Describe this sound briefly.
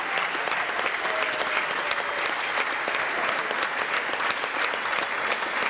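Steady applause from a sparse, standing audience of lawmakers clapping in a large hall.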